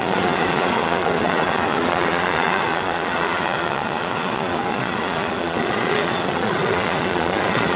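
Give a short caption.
Class 66 diesel-electric locomotive's EMD two-stroke V12 passing at speed.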